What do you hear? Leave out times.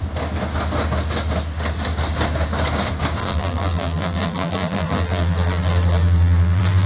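Freight train passing.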